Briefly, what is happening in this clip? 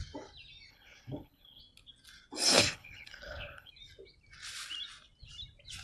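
Paper exam booklet handled.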